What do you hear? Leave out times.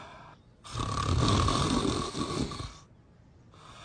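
A man snoring.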